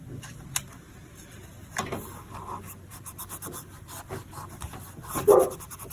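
Paper and sticker sheets being handled on a desk: light rustling, scratching and small clicks. About five and a half seconds in, a short call from the household pet, Wolfric, who yells whenever someone is working outside.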